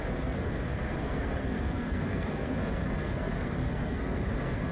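Steady rush of flowing river current, with a low rumble of wind on the microphone.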